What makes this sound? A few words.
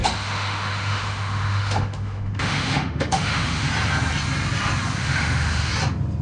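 steam iron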